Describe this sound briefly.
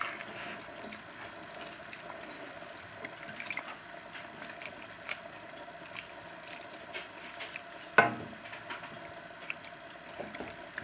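Risotto simmering and bubbling in a metal pan with freshly added stock while a wooden spoon stirs through the rice.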